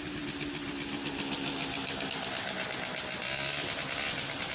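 A car driving on a flooded, rain-soaked street, its engine a steady hum that sinks slightly in pitch. Over it comes a fast run of ticks, about six a second, and a louder hiss of water about three and a half seconds in.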